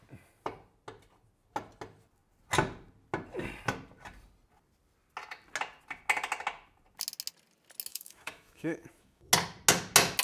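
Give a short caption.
Hand tools knocking and clinking on the BMW E38's rear swing arm: hammer taps and a long bar levering the arm while its new bushing is worked into place for the mounting bolt.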